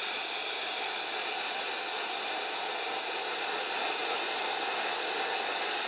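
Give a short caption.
Plasma cutter cutting through steel plate: a loud, steady hiss of the torch's air and arc.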